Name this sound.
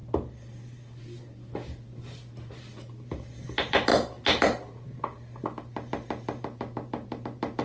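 plastic cup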